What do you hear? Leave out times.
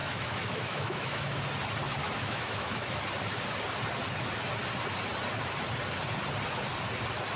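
Steady rushing of water flowing in a small irrigation ditch.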